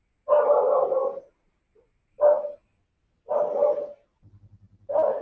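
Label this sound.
animal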